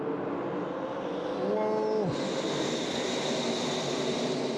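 A pack of NASCAR Truck Series V8 race trucks running flat out together at a restart, a dense engine drone. About two seconds in, one truck passes close with its engine pitch dropping, and then the sound turns to a louder, steady, higher-pitched rush of the field going by.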